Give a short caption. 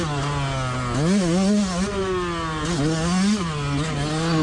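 Yamaha two-stroke dirt bike engine riding hard, its pitch rising and falling over and over as the throttle opens and closes.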